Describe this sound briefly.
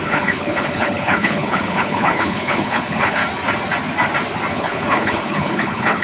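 A Nilgiri Mountain Railway steam locomotive hissing steadily as steam escapes around its cylinders and running gear. A rapid crackling sputter runs over the hiss, with a faint steady tone under it.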